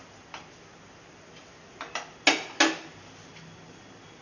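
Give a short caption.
Mustard oil heating in a small steel tempering ladle over a gas burner, with scattered sharp pops and clicks.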